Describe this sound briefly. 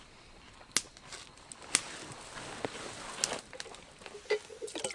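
Water pouring from a black camp kettle into a lake, splashing on the surface.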